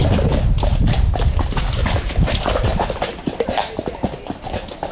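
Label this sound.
horse hooves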